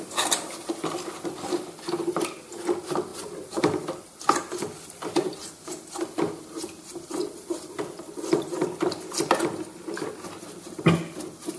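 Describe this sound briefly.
Paintbrush scrubbing limescale off a plastic toilet-cistern valve part in a tub of hydrochloric acid: irregular bristle scratching and small wet splashes, with now and then a louder knock of the plastic part against the tub.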